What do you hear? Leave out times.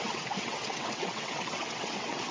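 Shallow rocky stream flowing, a steady rushing of water.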